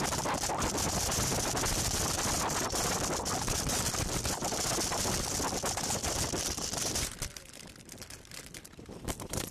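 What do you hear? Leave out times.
Mountain bike riding fast down a rough dirt track: loud wind buffeting the camera microphone over the rattle of tyres and bike on the ground.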